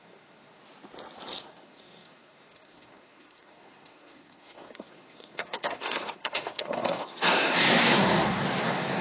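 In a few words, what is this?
car keys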